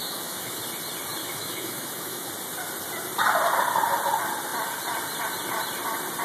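Wild turkey gobbler gobbling from its roost tree, one faint gobble about halfway through that breaks off suddenly and trails away over a couple of seconds.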